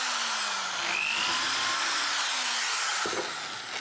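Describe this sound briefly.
Electric drill boring pilot holes into pine boards.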